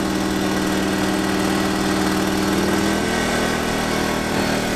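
CAT INV2000 inverter generator's engine running steadily on choke just after a cold start. About two and a half seconds in its note shifts as the choke is moved toward the run position.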